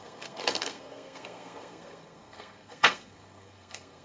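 Handling noise from a DVD booklet and its case: a brief paper rustle about half a second in, then a sharp click a little over two and a half seconds in and a lighter click a second after.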